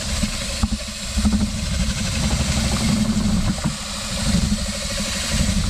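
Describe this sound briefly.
Power drill turning a paddle mixer through a thick spackling-paste and latex-paint mud in a plastic bucket, running steadily.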